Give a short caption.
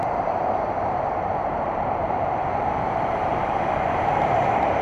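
Steady rushing noise of riding a bicycle along a city street: wind on the microphone and road noise, with motor traffic passing alongside.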